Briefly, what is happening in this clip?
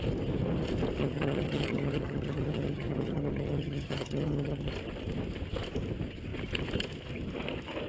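A downhill mountain bike descending a dirt trail at speed: wind rushing over the rider-worn camera's microphone, tyre rumble, and rattling knocks from the bike over bumps.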